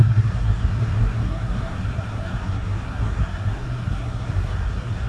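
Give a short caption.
Motorboat engine running at a steady towing speed, a constant drone that holds its pitch, with wind rumbling on the microphone.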